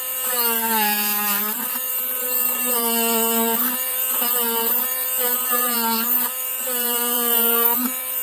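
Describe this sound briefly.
Parkside cordless oscillating multi-tool running with a flat scraper-type blade, stripping paint off a wooden board.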